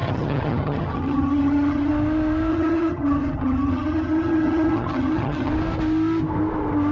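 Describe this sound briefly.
Drift car on track.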